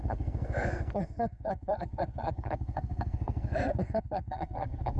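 VOGE 300 Rally motorcycle's single-cylinder engine idling steadily, a fast even low pulse.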